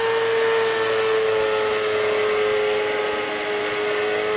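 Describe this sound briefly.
Electric motor whine from a garden-railway train pushing a rotary snowplough through icy snow.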